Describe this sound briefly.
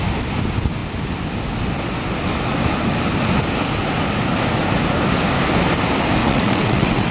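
Ocean surf breaking in a rough, choppy sea.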